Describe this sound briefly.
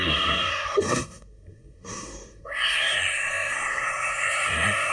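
Kitten meowing: two long, drawn-out meows, the first level and slowly falling.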